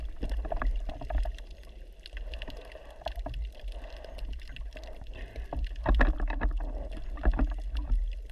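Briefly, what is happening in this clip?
Underwater sound of water moving against a camera housing: a heavy low rumble with many small knocks and clicks.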